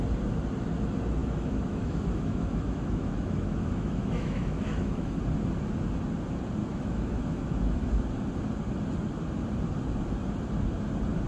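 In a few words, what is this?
subway train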